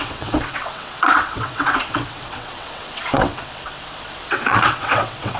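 Plastic hydroponic nutrient bottles being handled and set down on a kitchen worktop: a few sharp knocks and clatters, the heaviest about three and a half seconds in.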